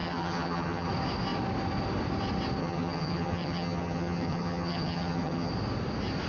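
Crickets chirping in a steady high trill over a low background rumble of a city at night. The chirping stops just before the end.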